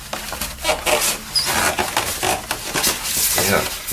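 Paper and cardboard rustling and scraping as a hand digs into the pocket of a cardboard gatefold record sleeve to reach an insert.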